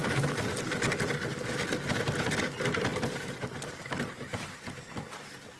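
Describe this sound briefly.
HPI Crawler King RC rock crawler's 35-turn brushed electric motor and geartrain whining as it tows a small cart, with the tyres crunching over gravel.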